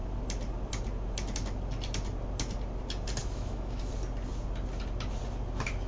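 Typing on a computer keyboard: irregular, sharp key clicks, a few a second, over a steady low hum.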